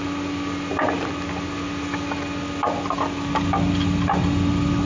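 Wooden boards knocking against each other, the asphalt and the end of a tow truck's tilted steel flatbed deck as they are laid into a makeshift ramp: a sharp knock about a second in, then a cluster of knocks between about three and four and a half seconds. A steady engine hum runs underneath.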